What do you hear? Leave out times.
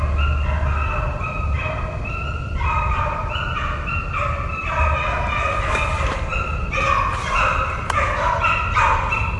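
A pack of deer hounds in full cry on a deer's trail, with many short barks and bays overlapping from several dogs.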